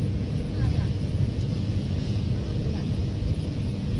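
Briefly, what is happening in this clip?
Steady low rumble of a vehicle's engine and road noise, heard from inside the cabin while driving.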